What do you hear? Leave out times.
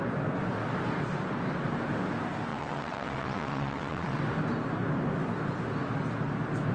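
Gut ship's engine running steadily as the gravel carrier comes alongside.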